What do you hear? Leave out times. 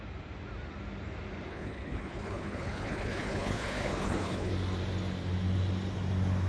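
Steady traffic hum.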